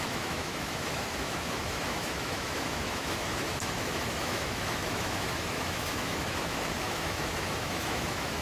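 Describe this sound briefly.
Steady rain falling, an even wash of noise without change.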